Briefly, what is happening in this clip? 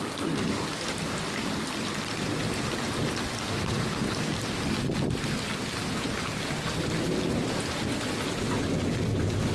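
Steady rain falling close by, with many individual drops ticking.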